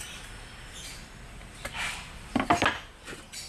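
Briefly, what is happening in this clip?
A few short knocks and clatters from objects being handled.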